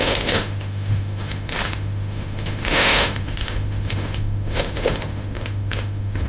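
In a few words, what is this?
wrapping paper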